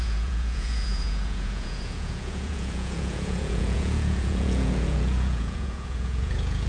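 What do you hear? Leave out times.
Motorcycle engine running at riding speed, with a heavy low rumble.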